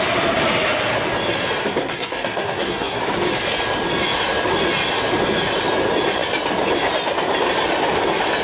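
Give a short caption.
Coal train hopper cars rolling past at speed.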